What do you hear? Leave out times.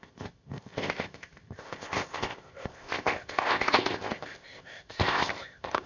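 Die-cast toy cars and a plastic playset being handled: irregular clicks, taps and rustling, with rubbing noise on the phone's microphone.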